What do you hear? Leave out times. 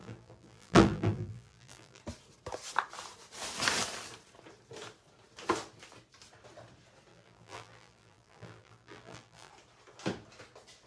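Scattered kitchen clatter: bowls, dishes and utensils knocked and set down on a countertop, with irregular knocks and a ringing clink.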